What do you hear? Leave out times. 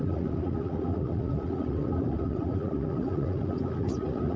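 Car engine and tyre noise heard from inside the cabin while driving along a mountain road, a steady drone with no change in pitch.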